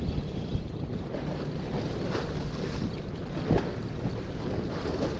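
Steady rumble of wind on the microphone with sea wash, broken by two soft knocks, about half a second in and about three and a half seconds in.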